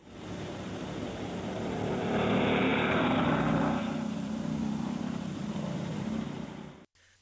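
Vehicle engines and road noise from moving vehicles on a dirt track, swelling to a peak about two and a half seconds in, holding, then cutting off suddenly near the end.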